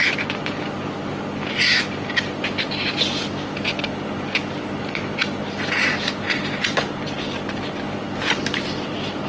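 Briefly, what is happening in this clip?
Pages of a small paper photobook being turned and handled: irregular soft rustles and scrapes of paper, over a steady low hum.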